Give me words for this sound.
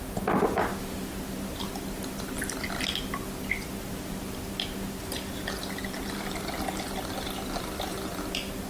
Sound effects > Objects / House appliances
3 shot glasses set down. 3 shots poured from a bottle with spout. Bottle set down.